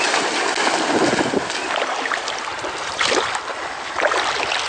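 Water sloshing with wind on the microphone, broken by a few short clicks.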